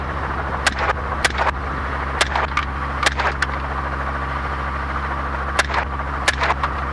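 Robinson R44 helicopter's engine and rotor drone, heard in the open-door cabin, with a dozen or so short sharp pops scattered through it, several coming in quick pairs and a quick run of them near the end.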